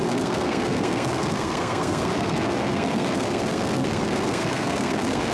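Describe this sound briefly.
Fireworks display at its height: a dense barrage of shell bursts running together into one continuous loud rumble.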